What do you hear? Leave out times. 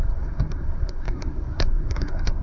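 Riding a bicycle on the road: a steady low rumble of wind and road noise, with many short rattling clicks scattered throughout.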